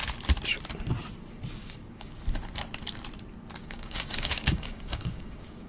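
Scissors snipping through the foil wrappers of Topps Chrome Sapphire trading-card packs, with the foil crinkling as the packs are handled.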